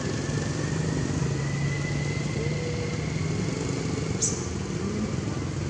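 A small motorcycle engine running steadily, its whine slowly rising in pitch. A short rustle sounds about four and a half seconds in.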